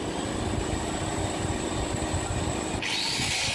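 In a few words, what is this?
grinder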